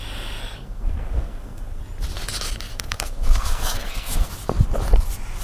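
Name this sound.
rustling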